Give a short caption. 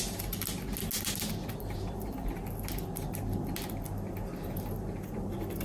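Eurasian red squirrel gnawing open pine-nut shells from a cedar-pine cone.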